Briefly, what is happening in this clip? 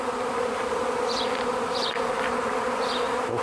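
Swarming honeybees in flight: a steady, dense buzzing hum from a great many bees in the air.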